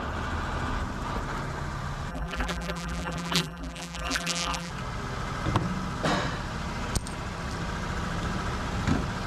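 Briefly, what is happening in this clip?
A 2006 Infiniti M35's 3.5-litre V6 idling steadily with the hood open, its cooling fans and A/C compressor running, and no abnormal rattle. A few short, sharp clicks and knocks stand out over the idle.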